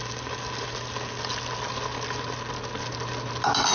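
Rice and broth simmering faintly in a stainless steel pot under a low steady hum. About three and a half seconds in, a wooden spoon stirs the risotto, scraping and knocking against the pot in a quick run of loud strokes.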